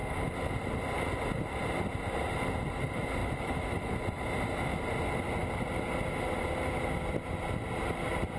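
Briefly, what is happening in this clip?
Motorcycle cruising steadily at highway speed: a constant engine drone under loud wind and road rush, with no changes in pace.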